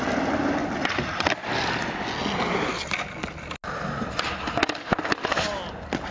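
Skateboard wheels rolling steadily on asphalt, then several sharp clacks of the board hitting the pavement about four to five seconds in as the board gets away from the skater.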